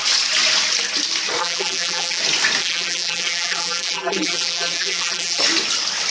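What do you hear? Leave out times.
Tap water running in a steady stream onto a bunch of self-sealing water balloons and into a tub of water, a continuous splashing hiss with scattered small splashes and plops.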